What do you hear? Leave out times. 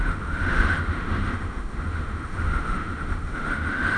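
Wind buffeting the microphone and the rolling noise of a bicycle being ridden along a road, with a steady, slightly wavering high hum.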